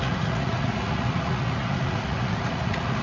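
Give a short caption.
A steady low hum and hiss, with a few light clicks and taps as raw chicken pieces and seasoning sauce are put into a metal pot.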